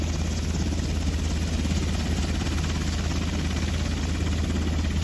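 Helicopter running on the ground before take-off, its turbine engines and turning rotor making a loud, steady low drone with a fast, even beat.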